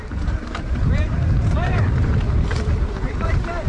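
Wind buffeting the action camera's microphone while riding a mountain bike along a dirt trail: a steady low rumble that grows louder about a second in. Faint voices show through it at times.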